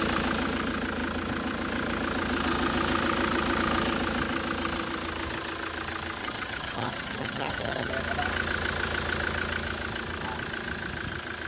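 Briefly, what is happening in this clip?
The diesel engine of a 2005 Ford Transit van idling steadily.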